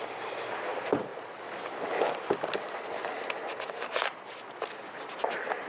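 Footsteps and scattered light knocks and clicks from people moving about and handling small objects in a room, with one sharper thump about a second in.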